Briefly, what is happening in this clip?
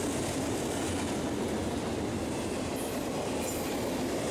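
Double-stack intermodal well cars of a freight train rolling past: a steady rumble and clatter of steel wheels on the rails.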